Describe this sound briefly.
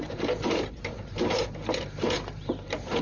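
A rat caught in a rusty wire-mesh cage trap, with irregular short clicks and rattles from the trap.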